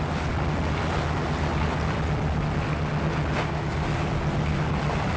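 Loud, steady low drone of a boat's engine running, with an even rushing noise over it.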